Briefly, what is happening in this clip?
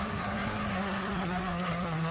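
K&B 7.5cc two-stroke glow engine of a Prater Lap Cat model racing catamaran running flat out.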